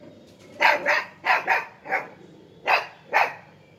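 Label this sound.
dog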